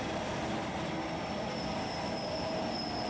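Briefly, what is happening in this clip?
Electric locomotive-hauled passenger train passing through a station.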